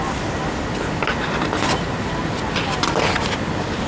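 Paper crackling and rustling as the pages of a calligraphy model book are handled and turned: a short crackle about a second in, another near two seconds, and a quick cluster around three seconds.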